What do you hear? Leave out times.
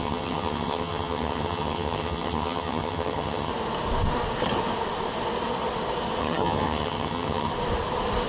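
Honey bees buzzing steadily around a beehive, a continuous even hum.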